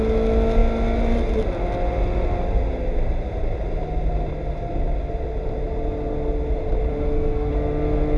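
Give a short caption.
Mazda Miata race car's four-cylinder engine heard from inside the cabin at racing speed on a soaking wet track, over a steady wash of tyre spray and road noise.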